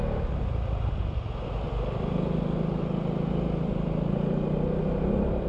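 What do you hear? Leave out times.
Yamaha XMAX maxi-scooter's single-cylinder four-stroke engine running while riding, its note shifting up and down over steady road and wind noise.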